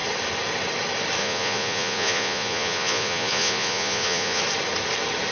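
Chicken breasts sizzling steadily in a bubbling sauce in a frying pan, with a few sharp clicks of tongs in the pan from about two seconds in.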